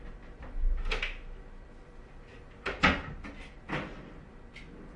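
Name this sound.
cabinet door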